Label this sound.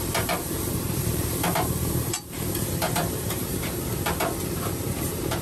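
spatula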